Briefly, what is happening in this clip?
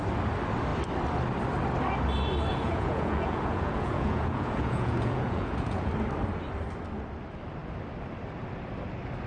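Ride noise of an electric monorail train.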